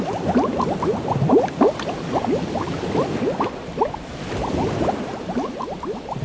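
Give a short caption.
Water bubbling and gurgling steadily in an aquarium tank: a continuous stream of small bubble pops and glugs.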